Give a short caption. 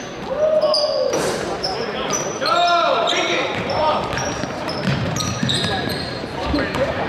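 Basketball game on a hardwood gym court: the ball dribbling, with short sharp squeals from sneakers on the floor several times, over a steady murmur of players and spectators talking.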